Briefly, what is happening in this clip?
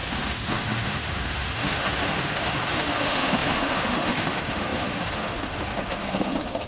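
Water poured in a steady stream into a plastic watering can, splashing onto the water already inside.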